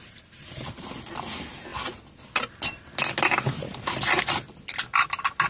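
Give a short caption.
Hands handling small plastic bottles: a busy run of clicks, rattles and rustles.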